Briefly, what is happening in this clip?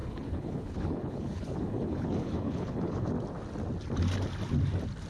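Surfski paddle strokes splashing into the water one after another, over a steady low rumble of wind on the microphone and water rushing along the hull of the Epic V10 Sport surfski.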